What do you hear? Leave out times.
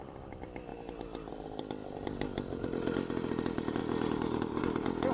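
Homebuilt motorized bicycle's small engine running as the bike rides up, getting steadily louder.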